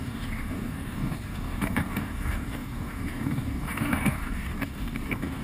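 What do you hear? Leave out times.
Kayak being paddled on a calm river: a steady, muffled low rush of water and wind on the boat-mounted camera, with the paddle blades splashing in now and then.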